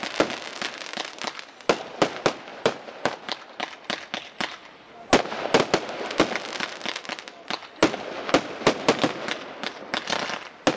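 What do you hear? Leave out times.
Fireworks display.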